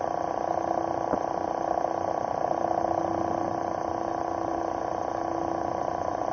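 Steady underwater water noise with a faint steady hum, heard through a submerged camera, and one faint click about one and a half seconds in.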